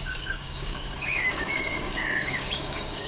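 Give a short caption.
Small birds chirping and trilling in the background, with scattered crisp clicks and crackles of paper being creased by hand, over a faint steady low hum.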